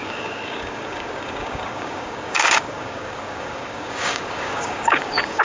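A camera shutter firing a rapid burst of frames, a quarter-second run of clicks about two and a half seconds in, over faint outdoor background. A few separate sharp clicks follow near the end.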